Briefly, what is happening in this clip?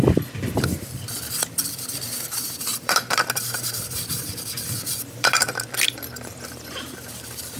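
Scattered knocks and clicks of a hard plastic ABS elbow fitting being handled, with rubbing as it is wiped with a rag.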